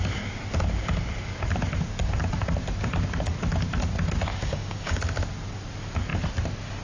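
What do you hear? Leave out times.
Typing on a computer keyboard.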